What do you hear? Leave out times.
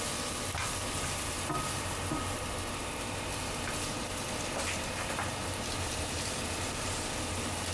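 Broccoli and bell pepper pieces sizzling in a nonstick frying pan as they are stirred with a silicone spatula, with scattered light taps of the spatula on the pan.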